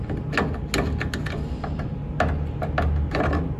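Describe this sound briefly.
Irregular clicks and light knocks over a steady low hum.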